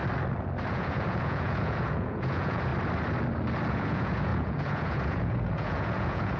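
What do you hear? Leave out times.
Aircraft cannon and machine-gun fire in long rapid bursts over a steady low engine drone, as strike aircraft strafe shipping.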